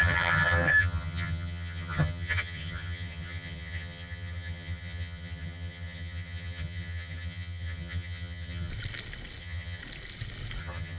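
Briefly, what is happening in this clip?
Underwater sound: a quiet hiss with scattered faint clicks.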